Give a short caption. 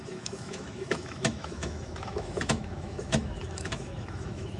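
Tata Punch's kit scissor jack being wound down with its crank rod.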